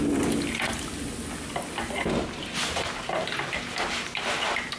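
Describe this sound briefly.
Soft rustling of a foil bag as plaster powder is tipped into a steel measuring cup, with scattered light taps and scrapes of a wooden stick stirring plaster in a plastic tub.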